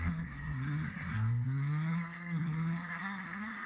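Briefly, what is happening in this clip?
Sport motorcycle engine heard from a camera mounted on the bike.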